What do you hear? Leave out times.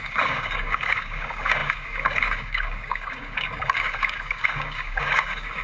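Water rushing and splashing along the hull of a Laser sailing dinghy moving fast under sail, a dense crackling hiss of spray and chop.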